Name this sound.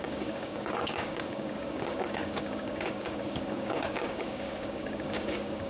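squishy toy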